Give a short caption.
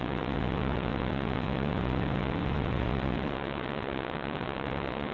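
Loud steady static hiss with a low hum of several steady pitches: the audio track of an analog FPV video receiver's DVR recording, not the quadcopter itself.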